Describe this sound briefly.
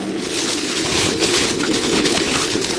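Battered fritters (twigim) deep-frying in hot oil: a steady, dense sizzle full of small crackles.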